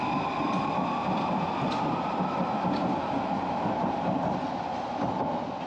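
Paris Métro train running, a steady loud rumble of wheels and car with a motor whine that rises in pitch over the first couple of seconds and then holds steady.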